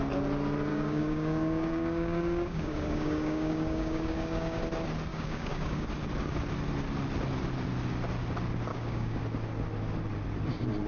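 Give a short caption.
Kawasaki Z900's inline-four engine heard from the rider's seat, pulling up through the gears: the pitch climbs, drops at two upshifts, and climbs again.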